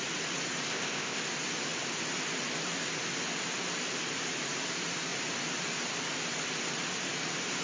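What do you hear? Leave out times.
Brooks Falls on the Brooks River: water pouring over the lip of the falls in a steady, unbroken rush.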